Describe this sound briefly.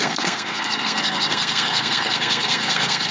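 John Deere 1.5 hp single-cylinder hit-and-miss engine running unloaded.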